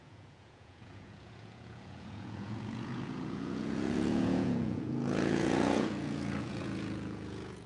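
Departing Amtrak train's P42 diesel locomotive engine revving up as the train pulls away, its pitch and loudness climbing to a peak about five seconds in, then easing back.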